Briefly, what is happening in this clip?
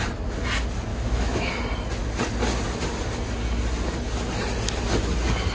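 Rustling and soft crinkling as wet fiberglass insulation is pulled out of a wall by hand and pushed into a plastic trash bag, with scattered short rustles over a steady low hum.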